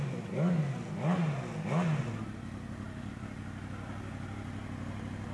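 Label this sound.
motorcycle engine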